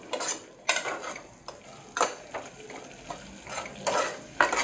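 A metal ladle stirring a thick, wet masala in an aluminium pressure cooker, with irregular scrapes and knocks against the pot. The mixture sizzles softly underneath.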